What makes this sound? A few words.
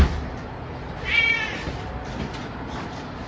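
cat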